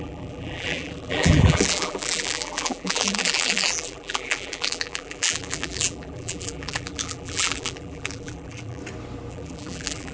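A paper sweetener packet being torn open and crinkled in the hand, with a soft thump about a second in and a few sharp clicks later on.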